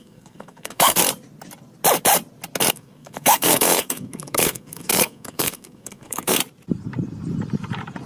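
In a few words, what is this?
power driver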